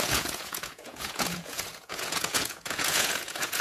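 A crumpled brown paper takeout bag being handled and smoothed flat, the paper crinkling and rustling in irregular bursts.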